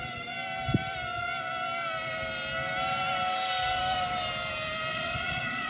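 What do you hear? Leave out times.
Motor and propeller of a giant wasp-shaped remote-control model aircraft droning in flight.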